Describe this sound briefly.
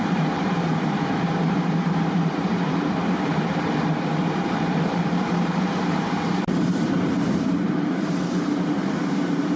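JR West 500 series Shinkansen (500 TYPE EVA) running past on the tracks.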